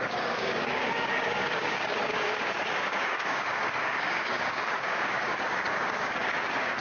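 Spectators applauding steadily, with some voices mixed in.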